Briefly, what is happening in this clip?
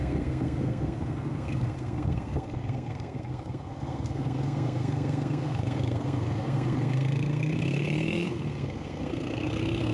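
Motorcycle engine running under way, with wind and road noise.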